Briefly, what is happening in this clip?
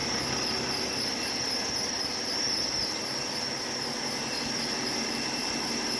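Cummins ISX15 inline-six heavy-truck diesel engine running steadily on a test stand, with a steady high whine over the engine note; the seller says this used engine runs excellently.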